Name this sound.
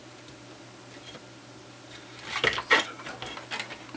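screwdriver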